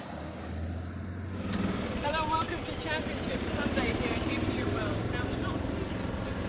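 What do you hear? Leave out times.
A car's engine running as it rolls slowly by, with people's voices in the background.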